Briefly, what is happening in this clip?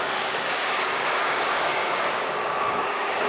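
Twin-engine widebody jet airliner landing.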